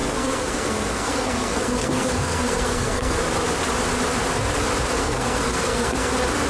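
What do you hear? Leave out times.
A steady, loud buzzing from a colony of dark European honey bees stirred up by an open hive inspection, which the beekeeper has been finding very aggressive. Now and then come a few sharp knocks and clicks of the hive tool against the wooden frames.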